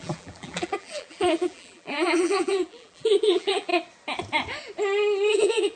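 Young child laughing and giggling in short bursts, breaking into two longer, wavering squeals of laughter near the end.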